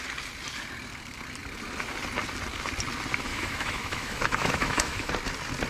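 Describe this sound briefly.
Mountain bike (a 2022 Nukeproof Dissent Comp) riding down a rough bike-park trail: tyres rolling over dirt and rock under a steady rushing noise.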